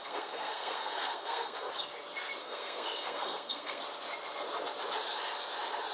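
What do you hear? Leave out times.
XPOWER handheld electric blower running steadily, a loud even rush of air as it blows dust out of the underside of a robot vacuum.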